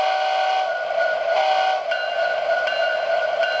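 A DCC sound decoder in a Bachmann HO-scale Norfolk Southern heritage diesel model sounds its multi-chime air horn through the model's small speaker. It gives several blasts of different length: a long one ending about a second in, a short one, then a longer run near the end. A steady engine sound runs underneath.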